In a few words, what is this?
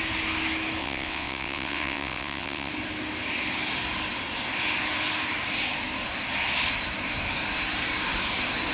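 airliner engine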